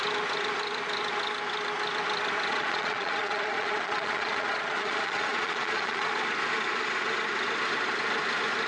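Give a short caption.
Engine running steadily under load with a constant whine, powering the hydraulics of a log grapple that handles a long log onto a horizontal log splitter.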